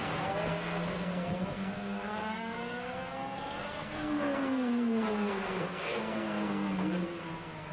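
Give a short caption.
High-performance car engines on a race circuit, accelerating hard as cars pass. The pitch climbs through each gear and drops back at every upshift, several times over.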